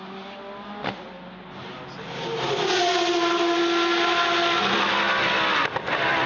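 Prototype race car engines at high revs as the cars pass, much louder from about two and a half seconds in and holding a steady high note, then fading out at the end.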